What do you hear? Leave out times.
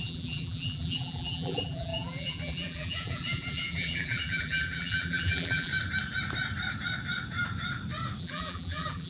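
Insects chirring steadily in a fast, high, pulsing drone, with bird calls over it.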